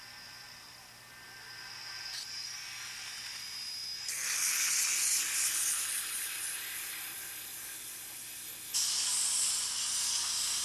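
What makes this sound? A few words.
wood lathe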